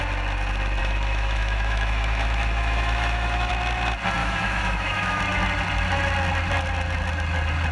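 Suzuki 250 QuadSport ATV running at a steady pace across grass, its engine giving a constant low hum with slight rises and falls in pitch. A single sharp knock comes about four seconds in.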